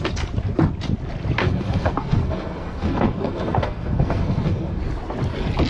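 Wind buffeting the microphone and choppy sea water slapping against the hull of a small offshore fishing boat, with many short sharp slaps and knocks scattered through it.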